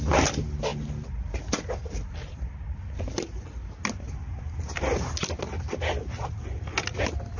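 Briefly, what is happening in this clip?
Sparring swords clacking against each other in irregular sharp strikes, some in quick pairs and clusters, as two fencers exchange blows.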